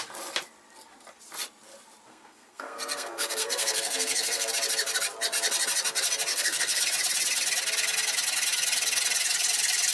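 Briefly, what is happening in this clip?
A power tool's cutter, sticking up through a workbench, running and cutting a groove into the edge of a plywood piece.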